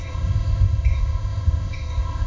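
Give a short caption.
Diesel locomotive's multi-note air horn sounding several blasts.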